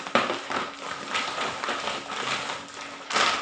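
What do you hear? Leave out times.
Large clear plastic bag rustling and crinkling as it is lifted and rummaged through.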